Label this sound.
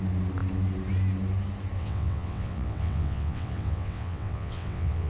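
vehicle engine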